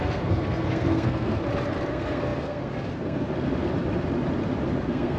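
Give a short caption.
Road and engine noise inside a Renault Master camper van cruising on a highway: a steady rumble of tyres and engine.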